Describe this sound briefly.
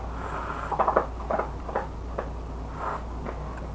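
Rice stick noodles being slurped up into the mouth in a series of short, wet sucks.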